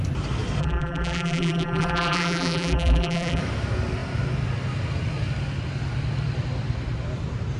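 A motor vehicle engine running steadily, with a louder swell of engine and rushing noise about two seconds in that fades over the next second, as of another vehicle passing.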